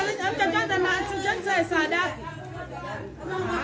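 Several women's voices talking and calling out over one another, loudest in the first two seconds.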